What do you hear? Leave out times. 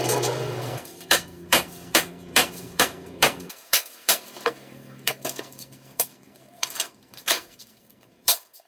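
Hand hammer striking red-hot steel on a post anvil while forging a cleaver blade.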